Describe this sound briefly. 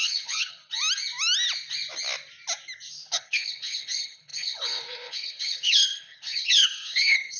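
Indian ringneck parakeet chattering up close: a fast, nearly unbroken run of squeaks, chirps and whistled notes that slide up and down in pitch.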